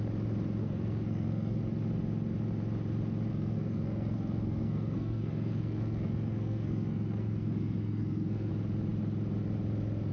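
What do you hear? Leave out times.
Cruiser motorcycle's engine running at a steady cruising speed, heard on board the bike, with a constant low drone and wind and road noise.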